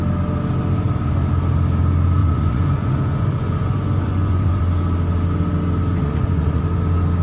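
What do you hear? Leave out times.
A large engine idling steadily, a constant low hum with a faint steady higher whine above it.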